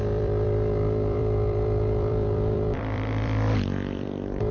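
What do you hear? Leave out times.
Tillotson 212 single-cylinder four-stroke engine on a Doodlebug minibike at full throttle, accelerating from a near standstill.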